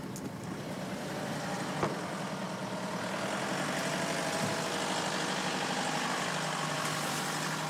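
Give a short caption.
A motor vehicle running and driving.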